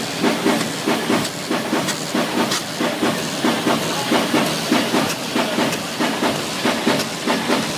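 Inline paper-finishing line running: a creasing machine and Heidelberg Ti 56 buckle folder processing a stream of sheets. A fast, regular mechanical clatter of about four strokes a second sits over a steady air hiss from the pneumatic sheet feed.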